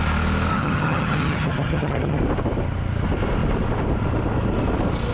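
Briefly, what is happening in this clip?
A vehicle's engine running steadily, heard from on board while riding along a rough dirt road, with road and wind noise over it.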